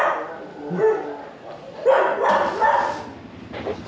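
A dog barking repeatedly, several short loud barks about a second apart.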